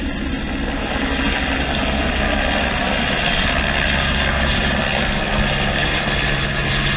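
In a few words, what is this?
helicopter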